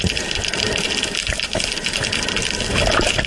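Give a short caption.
Underwater ambience through a submerged camera: a steady rush of water with crackling clicks and snaps.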